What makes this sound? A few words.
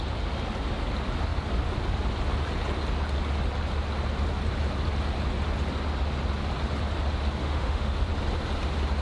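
water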